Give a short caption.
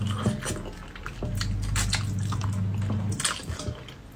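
Close-miked mouth sounds of a person eating spicy braised fish: wet chewing, smacking and slurping, with many short sharp clicks.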